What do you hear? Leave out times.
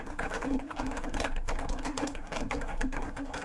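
Fast, continuous typing on a JUKI Celavi FK212-JS keyboard fitted with Topre capacitive rubber-dome switches with light 25 g domes: a dense stream of soft key clicks.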